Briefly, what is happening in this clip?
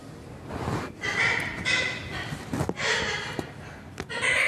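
Soft breathing close to the microphone: several quiet, airy breaths.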